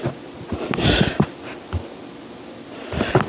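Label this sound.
phone handling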